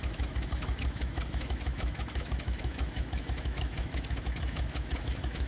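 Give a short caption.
Ruston Hornsby PB8 single-cylinder stationary engine running steadily just after starting, with a quick, even firing beat.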